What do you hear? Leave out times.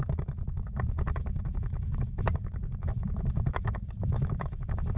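Vehicle driving fast over a rough, rocky dirt road, heard from inside the cab: a steady low rumble of engine and tyres with constant rattles and knocks as it runs over stones and bumps.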